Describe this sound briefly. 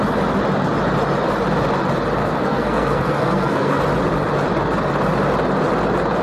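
Mil Mi-26 heavy-lift helicopter passing low overhead, its eight-bladed main rotor and turbines making a loud, steady din.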